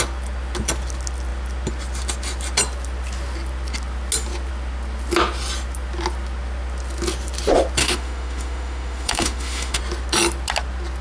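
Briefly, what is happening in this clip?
A chef's knife cuts lamb heart and kidneys on a plastic cutting board, giving sharp, irregular knocks.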